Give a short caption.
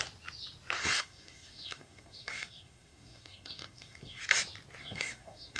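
A sheet of paper rustling and crackling faintly as it is handled and bent.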